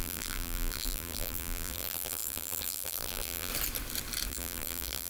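A fabric bag being handled while a pin is worked into it: rustling, with small clicks and clinks from the metal keyrings and charms hanging on it. A louder patch of rustling comes about one and a half seconds in and lasts about a second.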